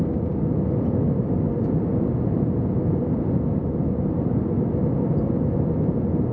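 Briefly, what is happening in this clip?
Airbus A320 cabin noise in flight: the steady roar of the jet engines and airflow, heard from a window seat, with a thin steady hum running through it.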